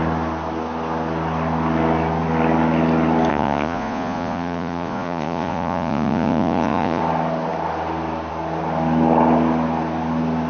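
A steady low mechanical drone: a hum with evenly spaced overtones, swelling slightly about nine seconds in.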